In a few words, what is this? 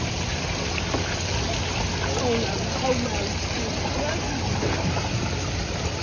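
running water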